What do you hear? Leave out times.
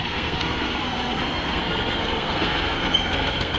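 Sonalika tractor's diesel engine running steadily as it tows a trailer, growing gradually louder.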